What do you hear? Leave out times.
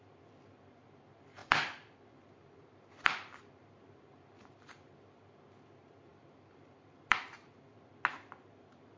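Knife cutting watermelon rind into cubes on a wooden cutting board.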